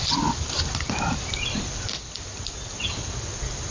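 Young black bear moving over dry forest-floor litter: a few sharp snaps and crackles, the loudest about two seconds in, over a steady low rumble, with a few faint bird chirps.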